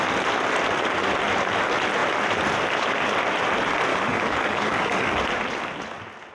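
Audience applauding, a dense steady clapping that fades out about six seconds in.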